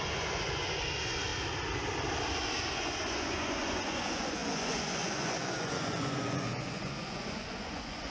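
Lockheed Martin F-35B Lightning II in jet-borne flight for a short landing, its lift fan and downward-swivelled engine nozzle running together in a loud, steady jet noise. Faint tones within the noise slowly slide in pitch.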